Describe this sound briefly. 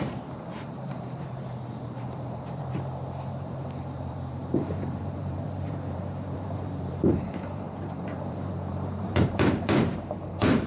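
Hammer driving nails into poplar lap siding: a few scattered knocks.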